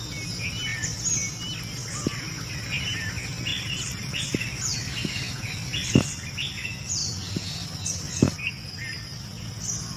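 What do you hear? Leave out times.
Many birds chirping and calling, short repeated notes, over a steady high-pitched hum and a low steady rumble.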